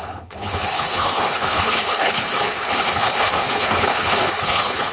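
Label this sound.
portable bandsaw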